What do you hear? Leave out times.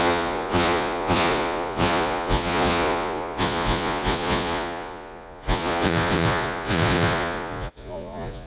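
Handgun fire on a practical shooting course: quick strings of loud shots, often in close pairs, each ringing with echo.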